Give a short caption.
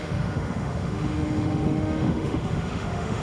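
Engine and propeller of a radio-controlled model P-51 Mustang droning in flight.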